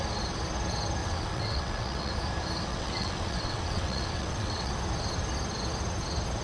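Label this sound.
cricket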